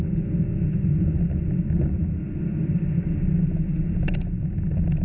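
Car engine running steadily with gravel road and tyre noise, heard from inside the cabin while driving on a gravel road. A few sharp clicks come about four seconds in and again near the end.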